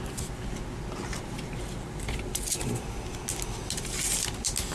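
Trading cards being handled and flipped through by hand: faint rustling of card stock with scattered light clicks and snaps as the cards slide and tap against each other, a few sharper clicks near the end.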